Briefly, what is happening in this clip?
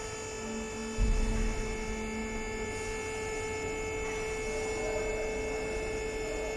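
Two-post vehicle lift's electric hydraulic power unit running steadily under a heavy test load, its motor and pump giving a constant whine as the arms raise the weights.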